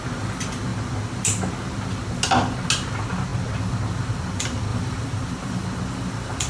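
Kitchen scissors snipping red chillies: several short, sharp clicks spaced irregularly, the loudest about two seconds in, over a steady low hum.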